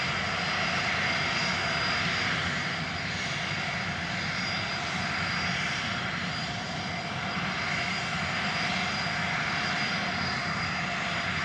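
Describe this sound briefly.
Steady propeller whine of a small camera drone flying low and fast.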